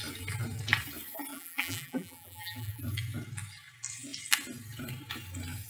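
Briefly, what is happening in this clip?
Wooden spatula stirring and scraping tempoyak and blended chilli paste as it fries in oil in a white ceramic dish, with repeated sharp knocks of the spatula against the dish over a light sizzle.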